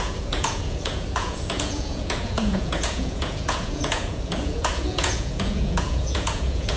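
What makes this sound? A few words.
table tennis ball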